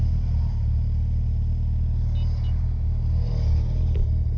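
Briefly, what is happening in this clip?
Motorcycle engine idling steadily with a low, even rumble.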